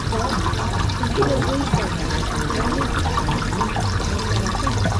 Coleton Fishacre - 2012-09-19 Coleton Fishacre, water & plane
This is from 2012. I was recording the sound of a small water feature at Coleton Fishacre when a light aircarft flew very low across the 'sound stage' from right to left.